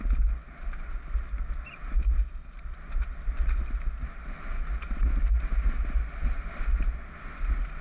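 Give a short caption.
Downhill mountain bike running fast over a rocky gravel trail, heard through a helmet-mounted GoPro: tyres on loose stones and the bike rattling over rocks, with wind buffeting the microphone in irregular low thumps.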